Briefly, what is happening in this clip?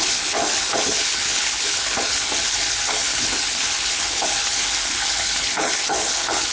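Chopped onion and green chilli sizzling in hot oil in a nonstick frying pan, stirred with a wooden spatula. Steady frying hiss, with light, irregular knocks and scrapes of the spatula against the pan.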